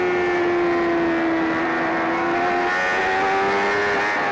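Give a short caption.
Sport motorcycle engine running hard at high revs on a race track, heard from a camera mounted on the bike over wind rush.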